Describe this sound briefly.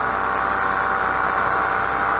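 Paramotor engine and propeller running in flight at a steady throttle: an even drone that holds its pitch.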